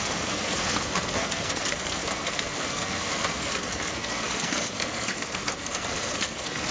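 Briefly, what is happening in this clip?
Heavy downpour of rain and hail pelting down, a steady dense hiss of countless impacts.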